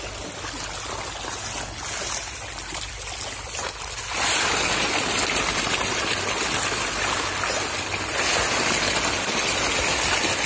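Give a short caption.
Pond water splashing and churning as a crowd of tilapia thrash at the surface, feeding on pellets.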